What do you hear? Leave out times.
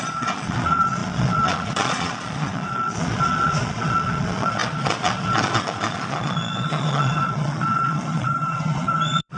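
Volvo EW145B wheeled excavator's warning alarm beeping in a steady train of evenly spaced high-pitched beeps, over the steady hum of the machine's diesel engine running.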